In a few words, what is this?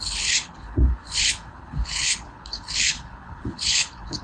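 kinetic sand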